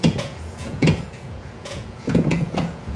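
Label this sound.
A/C compressor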